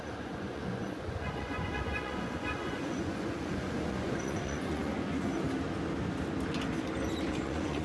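Heritage PCC streetcar pulling into a stop: a steady low rumble from the car, a brief high squeal about one and a half seconds in as it slows, and scattered sharp clicks and knocks near the end as it stands at the platform for boarding.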